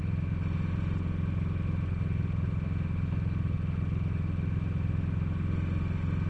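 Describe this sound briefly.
An engine running steadily at idle.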